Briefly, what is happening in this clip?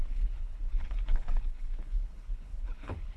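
Steady low rumble and water noise from a small fishing boat at sea, broken by scattered short knocks.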